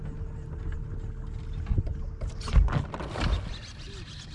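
Bass boat's bow-mounted electric trolling motor humming steadily over a low rumble, the hum stopping about two and a half seconds in. A few knocks on the boat deck come around the middle.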